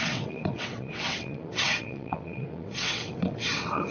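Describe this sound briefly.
A man's breathing close to the microphone: several short airy puffs of breath, with a few faint sharp clicks between them.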